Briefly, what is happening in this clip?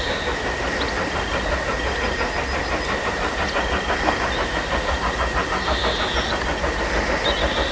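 Distant steam locomotive approaching with its train, heard faintly as an even, rapid rhythmic beat.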